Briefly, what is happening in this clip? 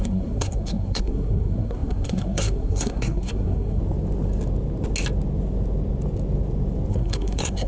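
Small cloth hand flags on thin plastic sticks being handled and separated, giving scattered short rustles and clicks over a steady low background hum.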